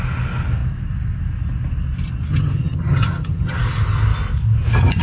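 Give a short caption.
Scattered metal clicks and clinks from parts being worked by hand inside an open rear-axle differential, over a steady low hum.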